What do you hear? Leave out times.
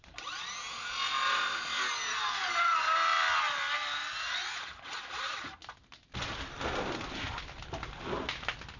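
Handheld circular saw spinning up and cutting across a rough-sawn 2x6 rafter board, its whine sagging in pitch as the blade bites into the wood.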